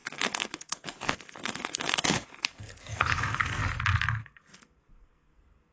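Foil-lined plastic snack bag crinkling and tearing as it is opened. About two and a half seconds in, small hard snack pieces are poured out of the bag onto a plate, rattling and clattering for about a second and a half.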